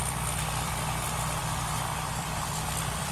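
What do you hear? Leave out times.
Rice combine harvester running steadily under load as it cuts and threshes dry rice.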